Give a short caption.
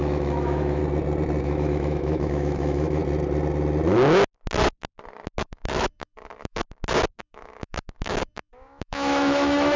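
Suzuki-based Pro Street drag bike engine held at steady high revs while staged.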